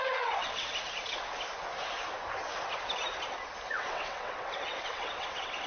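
An African elephant trumpets once, a loud call of under a second that rises and falls, then steady faint outdoor hiss.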